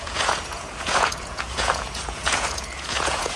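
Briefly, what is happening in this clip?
Footsteps crunching on a gravel driveway at a steady walking pace.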